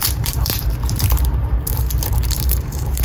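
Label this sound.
plastic wrapping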